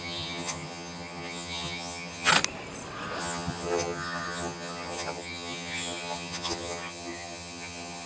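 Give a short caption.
Outdoor meadow ambience: a steady high insect drone with bird chirps here and there, broken by a few sharp clicks or snaps.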